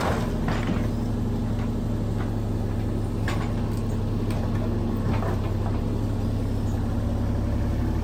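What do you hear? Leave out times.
Mini excavator's diesel engine running steadily at a constant pitch, with a few scattered knocks.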